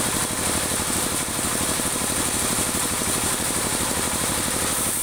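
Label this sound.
band saw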